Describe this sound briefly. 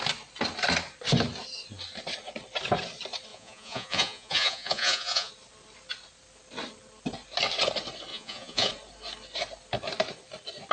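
Stiff clear plastic packaging tray crackling and clicking on and off as it is handled and the portable hard drive is taken out of it.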